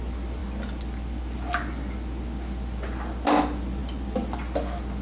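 Kitchen tongs clicking and tapping as seared chicken pieces are lifted from a skillet and set into a ceramic slow cooker. Several light ticks, with one sharper knock about three and a half seconds in.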